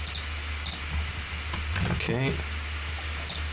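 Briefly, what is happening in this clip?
Scattered single clicks of computer keys, about nine taps spread unevenly, over a steady low hum.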